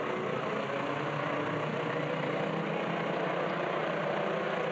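A field of pickup race trucks' engines running at racing speed around a short-track oval. Many engines overlap into a loud, steady din of mixed pitches.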